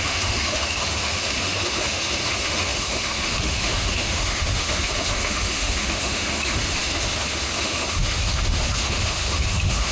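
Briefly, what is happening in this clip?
Small garden pond waterfall spilling over stone ledges into a koi pond, a steady trickling and splashing of water.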